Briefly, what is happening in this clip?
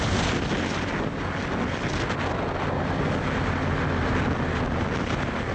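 Can-Am Outlander 1000 ATV's V-twin engine running steadily under way, with wind buffeting the microphone.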